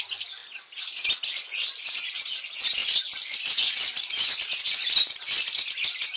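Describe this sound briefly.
A flock of masked and Fischer's lovebirds chattering: many shrill, high-pitched calls overlapping almost without pause, dropping off briefly a couple of times.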